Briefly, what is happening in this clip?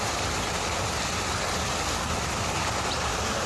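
Steady rushing noise of wind on the microphone.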